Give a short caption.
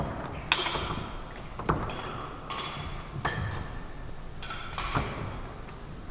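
Irregular clinks and knocks of small hard objects being handled, some ringing briefly like glass or metal.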